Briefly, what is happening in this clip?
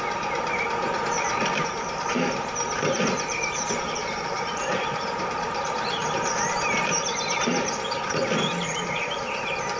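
Small birds chirping over a steady background ambience.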